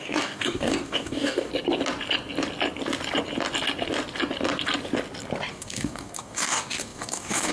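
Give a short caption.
Close-miked crunching and chewing of spicy Thai green papaya salad eaten by hand, with many irregular crisp crunches.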